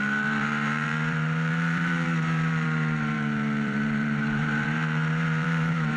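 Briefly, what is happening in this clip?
Motorcycle engine under way.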